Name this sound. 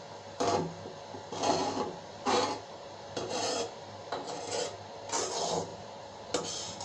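spatula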